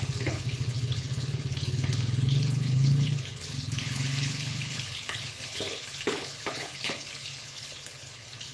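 Boneless marinated chicken pieces deep-frying in hot oil in a steel kadai, a steady sizzle throughout. A low hum sits under it for the first five seconds or so, then a slotted metal spatula clicks against the pan a few times.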